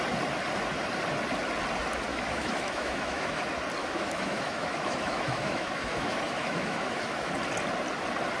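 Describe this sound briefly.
River water rushing steadily over a shallow riffle, with faint splashes now and then.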